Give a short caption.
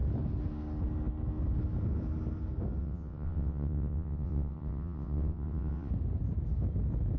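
Motorcycle engine running while riding at road speed, with wind buffeting the microphone.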